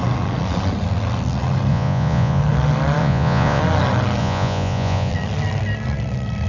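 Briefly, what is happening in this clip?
Several compact demolition derby cars' engines revving hard, their pitch rising and falling as they race about the pit, with a few sudden crashes of cars hitting one another.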